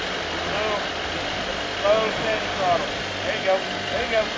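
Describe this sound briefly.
Jeep Wrangler JL engine running at crawling speed as the Jeep climbs up through a rock trough, growing steadily louder as it comes closer.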